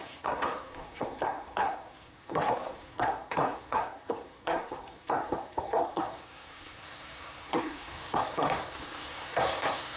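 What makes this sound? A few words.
stirring pan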